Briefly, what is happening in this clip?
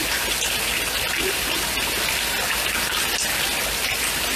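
Steady rain falling on wet ground at night, an even hiss with many individual drops ticking at irregular moments.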